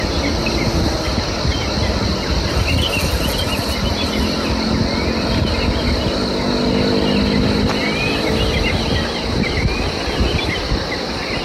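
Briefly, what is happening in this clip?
Rural outdoor ambience.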